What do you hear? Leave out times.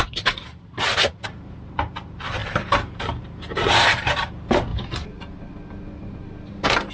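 Hands handling a Depron foam aircraft fuselage on a wooden desk: repeated short rubbing and scraping noises of the foam, with scattered sharp clicks and knocks.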